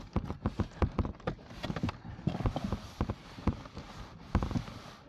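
A run of irregular knocks and thumps, a few a second, close and hard.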